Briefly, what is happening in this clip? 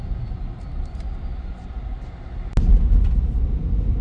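Hyundai Venue on Yokohama Geolandar A/T G015 tyres driving, heard from inside the cabin as a steady low rumble of engine and road noise.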